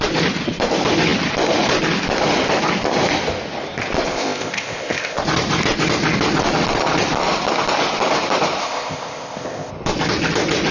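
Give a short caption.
Street Fighter 63-shot firework cake firing.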